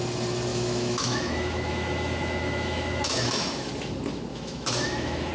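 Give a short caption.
An electric range's oven control knob is turned and clicked through its settings several times. A low electrical hum cuts in and out with the clicks as he tries to get the oven element to come on.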